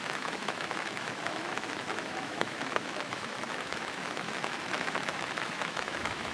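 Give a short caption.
Steady rain.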